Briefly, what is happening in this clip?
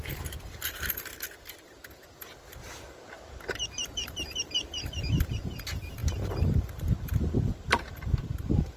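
Footsteps and phone-handling knocks from someone walking.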